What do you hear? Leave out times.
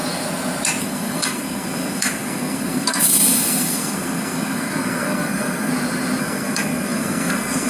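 Automatic car wash heard from inside the car: a steady low hum of the wash machinery with water spray on the glass.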